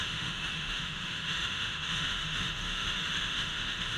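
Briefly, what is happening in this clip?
Wind blast roaring over a helmet-mounted action camera while riding a Bajaj Pulsar RS200 motorcycle at road speed, with the bike's single-cylinder engine running underneath.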